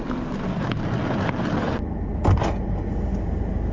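A motor vehicle running, with a steady low rumble and road noise. The sound changes abruptly about halfway through, and a single thump comes a little later.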